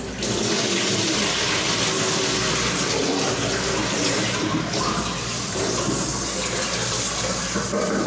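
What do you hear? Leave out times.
Kitchen tap running into a rice cooker's inner pot as rice is washed in it, the water swishing in the pot.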